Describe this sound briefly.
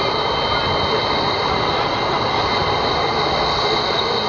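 JNR C57 1 steam locomotive standing in steam: a steady hiss with thin, high steady whines over it, heard close to the cab.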